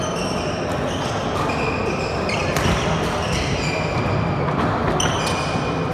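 Badminton rally: several sharp racket strikes on the shuttlecock among many short, high squeaks of shoes on the wooden court, over a murmur of voices.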